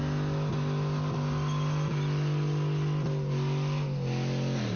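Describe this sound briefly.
Pickup truck engine held at high, steady revs during a burnout, rear tyres spinning on the pavement.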